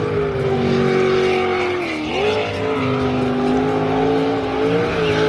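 Jet sprint racing boat's engine running hard at high revs, its pitch dipping briefly about two seconds in and then climbing again.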